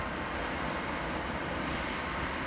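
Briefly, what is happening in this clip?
Boeing 737 MAX 8's CFM LEAP-1B turbofan engines at takeoff power during the takeoff roll: a steady jet noise that grows gradually louder.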